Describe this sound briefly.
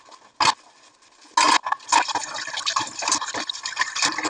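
Dishes being washed at a stainless steel sink.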